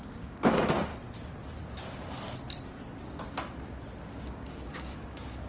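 Handling noise from work at a truck's open clutch housing: a short, loud scraping burst about half a second in, then a few light clicks and knocks, over a steady low hum.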